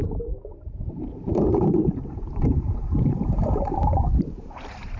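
Muffled underwater sound of swimming-pool water picked up by a submerged camera: low gurgling and sloshing as a swimmer moves near the pool bottom. About four and a half seconds in, the sound opens out and brightens as the camera comes up out of the water.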